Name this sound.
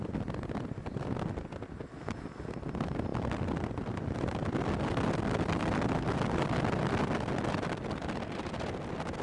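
vehicle road noise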